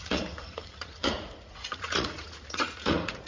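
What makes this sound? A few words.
knocking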